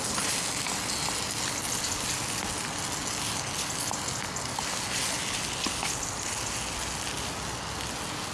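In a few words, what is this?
frying pan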